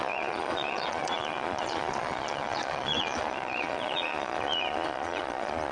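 Small birds chirping in short, repeated calls over a steady outdoor background hiss.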